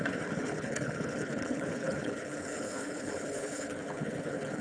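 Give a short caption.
Scuba diver breathing through a regulator, heard from an underwater camera housing: a steady low rumble of water noise.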